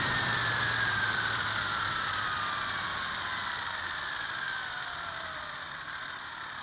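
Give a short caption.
Brushless electric motor and drivetrain of a Traxxas Slash 4x4 RC car, a Castle 1717 on 6S, whining over loud rushing tyre and wind noise picked up on board.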